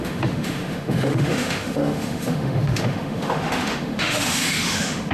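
Eating by hand: chewing and mouth sounds, with fingers working grilled chicken and rice in a takeout box, small clicks and scrapes. A short rustle comes near the end, followed by a sharper knock.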